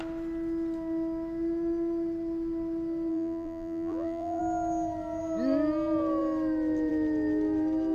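Several wolves howling together. One long, steady howl is held throughout. A second howl rises in about halfway through and slowly falls, and a third swoops up from low about two-thirds of the way in.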